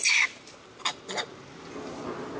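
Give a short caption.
A macaque crying out in a series of high-pitched screaming calls that glide up and down in pitch.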